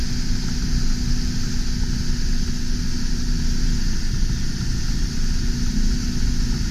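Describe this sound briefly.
The 7.3L Power Stroke turbo diesel V8 of a 1999 Ford E450 Super Duty box truck running, its note shifting in pitch several times, over a steady high hiss.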